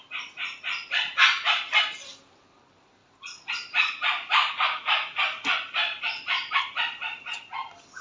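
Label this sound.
animal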